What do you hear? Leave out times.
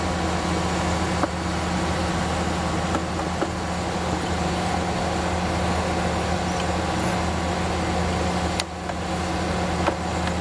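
HFDX-5 full hydraulic core drilling rig's engine running steadily with a constant low hum, with a few short metallic clinks as drill core and core barrel are handled.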